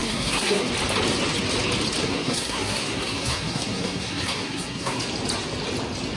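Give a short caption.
A hail squall: hailstones and rain pelting the patio, deck and window in a dense, steady crackling patter.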